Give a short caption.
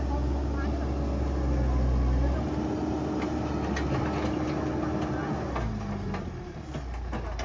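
Caterpillar 307D mini excavator's diesel engine running with a steady hydraulic whine.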